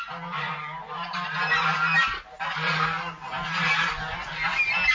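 A flock of domestic geese honking, several calling over one another.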